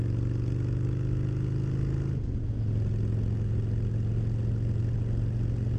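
Harley-Davidson V-twin motorcycle engine running while riding at road speed, with wind noise on the microphone. The engine note climbs slowly, then steps down about two seconds in and holds steady.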